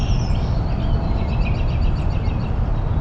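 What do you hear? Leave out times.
Birds chirping outdoors.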